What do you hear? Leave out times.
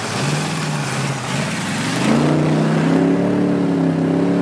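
Race car engine heard from inside the car while racing on ice.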